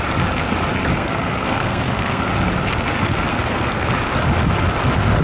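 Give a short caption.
Wind rushing over a hand-held phone's microphone and the rumble of bicycle tyres on bumpy asphalt while riding.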